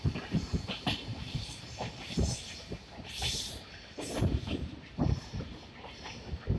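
Passenger train running, heard from inside a coach: steady rumble with wheels knocking irregularly over the rail joints, a louder run of knocks about four seconds in.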